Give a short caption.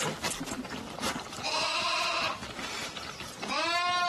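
Hungry lambs bleating at bottle-feeding time.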